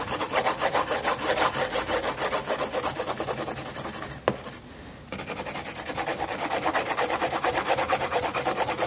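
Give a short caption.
Graphite pencil shading on drawing paper.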